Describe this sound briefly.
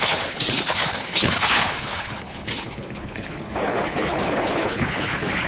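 Battle sound: continuous rapid gunfire crackle.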